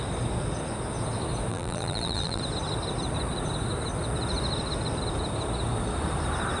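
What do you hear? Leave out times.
Japanese bell crickets (suzumushi) calling.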